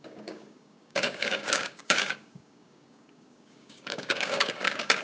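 Rattling and clicking of hard plastic perler bead pieces being handled and shifted on a wooden table, in three bursts of clatter.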